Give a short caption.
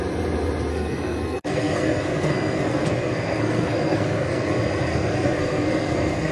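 Steady roaring noise of a busy food-stall kitchen.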